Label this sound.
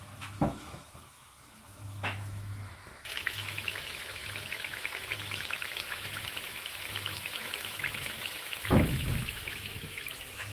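water tap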